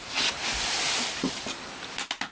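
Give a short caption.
Rustling and shuffling of clothing and bodies moving close to the microphone, with camera handling noise.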